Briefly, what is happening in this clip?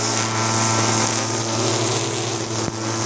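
TB43 two-stroke brush cutter running at high throttle, its nylon trimmer line whirring through grass.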